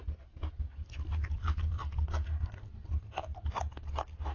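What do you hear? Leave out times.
Close-miked chewing and mouth sounds of a person eating rice, fried tofu and sambal by hand, a steady run of many quick clicks.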